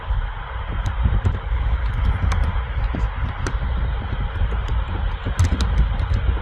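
Computer keyboard typing: a run of irregular keystroke clicks as an email address is typed, over a steady background hiss and low rumble.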